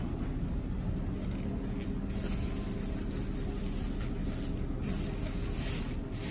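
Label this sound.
plastic bag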